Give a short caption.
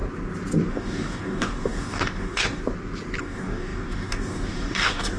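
A person chewing soft, chewy Mike and Ike sour candy, with scattered wet mouth clicks and smacks, over a steady low hum.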